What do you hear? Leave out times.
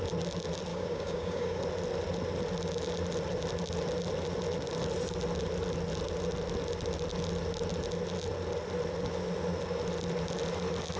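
Steady wind and road noise from a bicycle ridden at about 25–28 km/h, as picked up by an action camera riding on the bike, with a constant low hum and scattered faint ticks.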